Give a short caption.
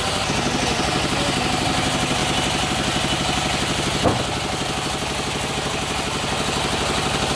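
Belt-driven sawmill machinery running steadily: a constant drone from the saw and its drive.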